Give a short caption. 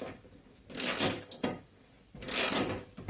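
Hand socket ratchet clicking as it drives a lag screw through a steel TV wall-mount bracket into a wooden stud, in about five short bursts of ratcheting strokes.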